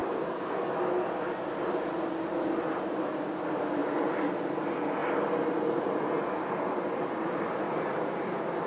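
Steady drone of distant engine noise with a faint pitched hum in it, even in level throughout.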